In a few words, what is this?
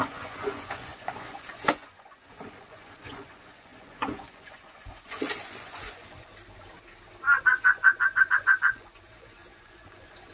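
animal call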